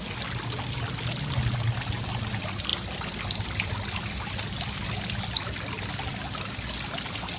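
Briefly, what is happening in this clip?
Tiered courtyard fountain with water spilling from its bowls and splashing and trickling into the basin, a steady sound throughout.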